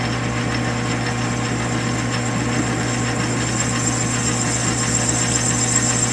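South Bend 9-inch metal lathe running steadily with a constant hum while a facing tool cuts across the end of an aluminium bar. A thin high whine grows louder toward the end.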